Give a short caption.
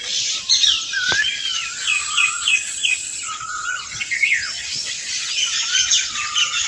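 Several birds chirping and whistling at once, with many short overlapping calls, repeated whistled notes and quick trills all through.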